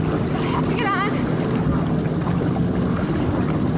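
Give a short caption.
Motorboat engine idling steadily, with faint voices over it.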